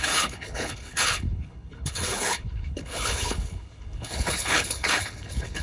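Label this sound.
shovel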